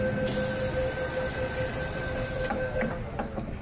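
MTR M-train door-closing warning tone sounding steadily, with a hiss of air from about half a second in, then the doors knocking shut about three seconds in.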